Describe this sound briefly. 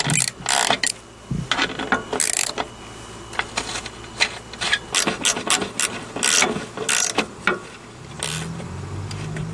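Hand tools working on metal as the old seat and its mounting plate are unbolted from a Cub Cadet garden tractor: runs of sharp metallic clicks and clanks.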